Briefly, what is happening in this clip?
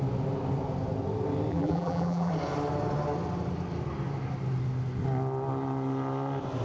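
Drift car engine revving hard, pitch rising and falling as the driver works the throttle through the slides.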